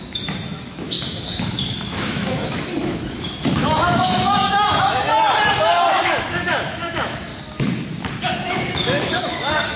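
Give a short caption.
Basketball being dribbled on a hardwood gym floor, with indistinct voices of players and onlookers calling out, echoing in a large hall.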